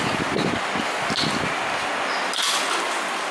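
An eating utensil clinks against a dish three times, the first the loudest with a brief ring, with chewing in between.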